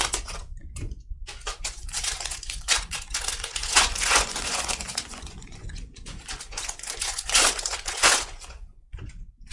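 Foil trading-card pack wrappers being torn open and crinkled by hand, in irregular bursts of crackling with a few louder tears.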